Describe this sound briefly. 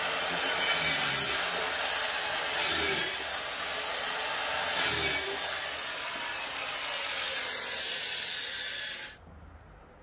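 Power saw cutting oak wood, run in two long stretches that start and stop abruptly, its pitch sagging in the first cut. A few knocks of wood being handled come between the two cuts.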